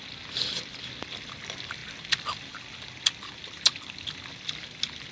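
Chewing crunchy pieces of young kedongdong (ambarella) fruit, with a few sharp crunches and mouth clicks about a second apart and a short hissing breath near the start.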